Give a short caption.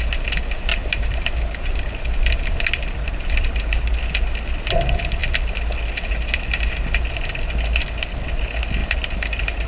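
Underwater ambience picked up through an action camera's waterproof housing: a steady low rumble and hiss with scattered faint clicks and a few brief tones.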